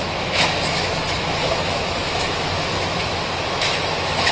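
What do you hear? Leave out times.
Strong storm wind blowing steadily, with intermittent rattling and banging from loosened corrugated metal storm shutters and a metal awning being worked loose.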